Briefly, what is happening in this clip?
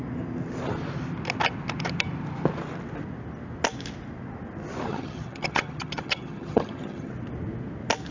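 A .25-calibre air rifle firing a string of shots with Hades pellets.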